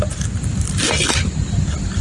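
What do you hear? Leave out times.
Kitchen knife slicing through green onions onto a wooden cutting board.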